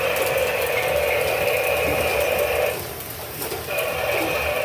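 Battery-powered toy steam locomotive running on plastic track, its small motor and wheels whirring steadily; the whir drops away for about a second around three seconds in, then returns.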